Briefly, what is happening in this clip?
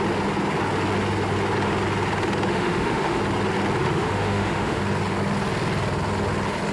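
Marine UH-1Y Venom helicopter hovering overhead.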